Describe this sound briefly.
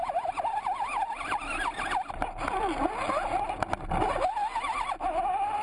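Axial SCX-10 RC rock crawler's electric motor and geared drivetrain whining, the pitch rising and falling as the throttle is worked, with short breaks where it lets off.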